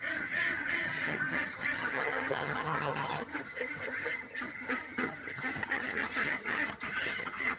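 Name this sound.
duck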